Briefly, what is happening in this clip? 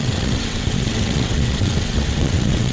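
Off-road 4x4's engine running at a steady idle, a constant hum over low rumbling noise.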